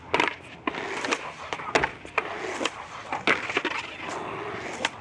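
Skateboard on concrete: the wooden deck clacks and knocks against the ground several times over the rolling noise of wheels, as a flip trick off stairs is attempted.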